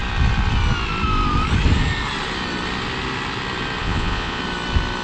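Hammer drill on hammer setting drilling into masonry, its motor whine steady apart from a dip in pitch under load about one and a half seconds in, then back up.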